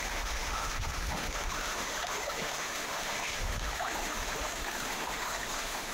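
Steady rush of running water, as from a stream, with a few faint ticks.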